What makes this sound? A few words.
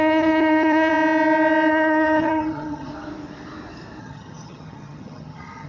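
train horn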